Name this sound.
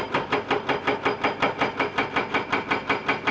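hydraulic breaker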